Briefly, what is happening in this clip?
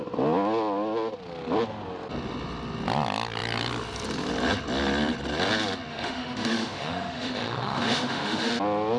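Motocross dirt bike engines revving hard on the track, the pitch climbing and dropping again and again as the riders open the throttle and shift.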